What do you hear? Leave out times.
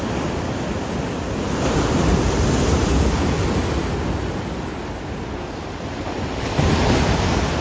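Pacific Ocean surf breaking and washing over a rocky shore.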